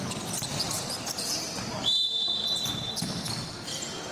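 A referee's whistle blown once, a shrill steady blast of about a second starting about two seconds in. Around it is the hubbub of a basketball game: voices and the ball bouncing on the court.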